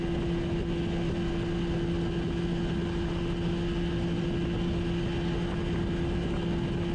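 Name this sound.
outboard motor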